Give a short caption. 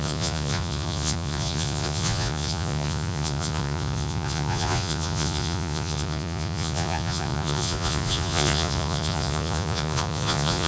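A flock of feral pigeons feeding on sunflower seeds: many quick, irregular taps of beaks pecking on the ledge, with cooing and shuffling wings.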